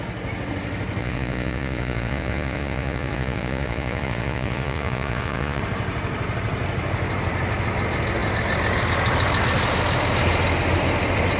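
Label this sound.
scooter engine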